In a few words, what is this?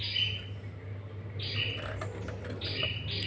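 bird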